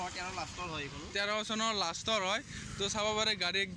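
A person speaking, with a steady low hum underneath.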